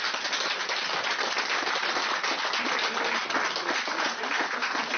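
A congregation applauding: many people clapping together, breaking out all at once and going on steadily.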